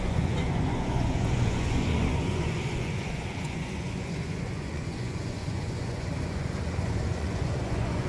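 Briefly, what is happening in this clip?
Rainwater running down a street gutter and pouring through a curb drain grate.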